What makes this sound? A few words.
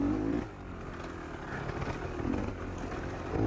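motorcycle engine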